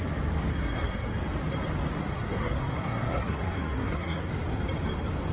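Steady city street traffic noise: vehicles running past in a continuous, even rumble.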